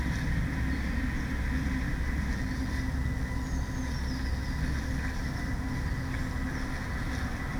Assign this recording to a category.
Soundscapes > Nature